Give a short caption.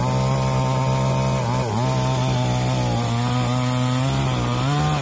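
Small New Paxton two-stroke chainsaw cutting through a jengkol tree stem.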